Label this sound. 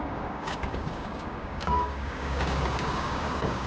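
hand tools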